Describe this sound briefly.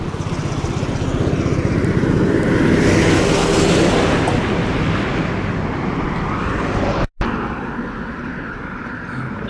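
A vehicle passing close by on the road.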